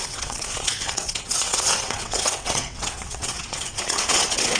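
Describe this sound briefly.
A small paper-and-plastic wrapped package being unwrapped by hand: steady irregular crinkling and rustling of the wrapping, with some tearing.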